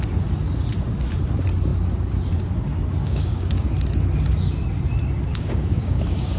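Dog collar tags jingling in small scattered clinks as a black Labrador moves about and is petted, over a steady low rumble.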